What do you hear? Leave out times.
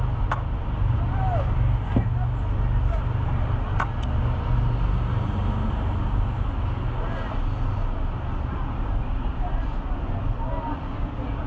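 Lamborghini race car's engine idling, a steady low rumble heard inside the cabin, with a few faint clicks.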